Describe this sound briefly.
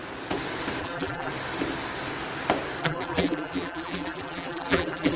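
Punches landing on padded focus mitts: about nine sharp, irregularly spaced smacks, some in quick pairs.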